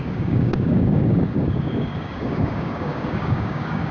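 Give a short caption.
Street traffic.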